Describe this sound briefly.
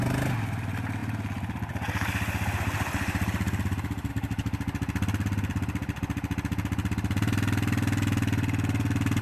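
ATV engine running as the quad churns through muddy, water-filled ruts.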